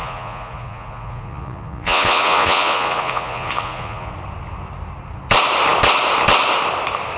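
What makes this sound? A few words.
pistol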